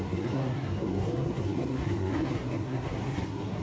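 Clothing being rummaged through in a thrift-store bin, with faint scattered rustles, over a steady low background rumble.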